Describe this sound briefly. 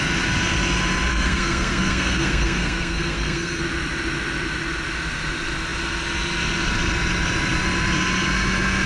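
Sport motorcycle engine running at road speed through curves, its note stepping up and down with throttle and gear changes, under heavy wind noise rushing over the bike-mounted microphone.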